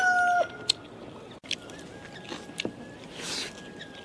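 A rooster crowing: the tail of one long, held call stops about half a second in. After it only faint sounds remain, with a brief slurp of thin rice porridge from a bowl near the end.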